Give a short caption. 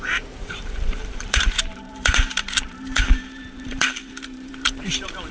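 Ducks quacking.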